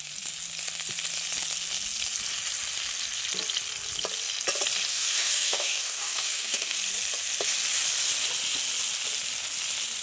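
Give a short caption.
Light clicks as small spice-coated fish are handled on a steel plate.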